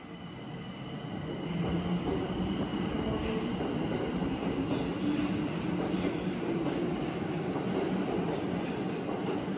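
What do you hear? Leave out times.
Tokyo Metro Ginza Line 1000-series subway train pulling out of the station and accelerating past.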